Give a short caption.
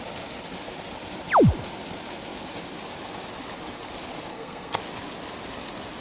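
Steady rush of water spilling over a weir outflow into the river.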